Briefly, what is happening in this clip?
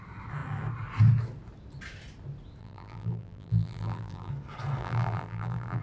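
Craft knife blade drawn through a paper pattern: quiet scratchy cutting strokes in short runs, a few louder ones spread through, over a faint low hum.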